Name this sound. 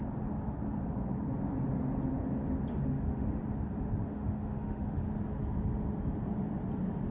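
vehicle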